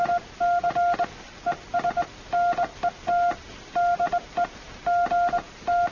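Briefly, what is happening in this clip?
Hand-sent Morse code (CW) from a brass up-and-down straight key: a single steady tone keyed into short dots and longer dashes at about 17 words per minute. It spells out "r r EI7LC ESNET de G0FOZ <BT> solid cpy frm both", a check-in on a Morse net.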